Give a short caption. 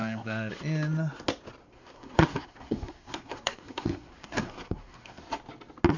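Stiff printed board pieces of a pop-up diorama being handled and slotted together: irregular scrapes, clicks and light knocks as panels slide in and their tabs are pushed down into place.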